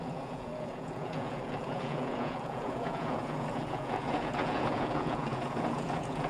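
Hard plastic wheels of toddler ride-on toys rumbling and rattling down a wet tarmac path, growing steadily louder as they come closer.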